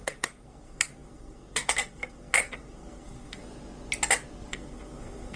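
Sharp plastic clicks and taps as a handheld TDS meter is handled and gripped: about eight irregular clicks, with a quick run of three about three and a half seconds in.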